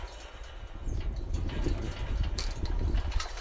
Montreal: Point St-Charles - Point St-Charles
equipment used: Zoom H4
QC, Canada, 21 March, ~09:00